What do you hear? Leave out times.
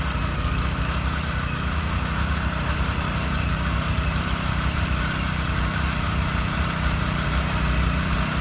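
Honda Komame F200 2-horsepower mini tiller's engine running steadily as its tines work through field soil, getting gradually louder.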